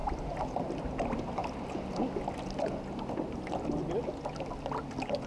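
Small boat motor running steadily at trolling speed, its hum dipping slightly in pitch about three and a half seconds in, with frequent small slaps of water against the aluminum hull.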